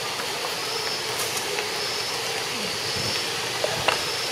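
Outdoor ambience of forest insects: a steady high hiss with a short high note repeating about once a second, and a faint click about four seconds in.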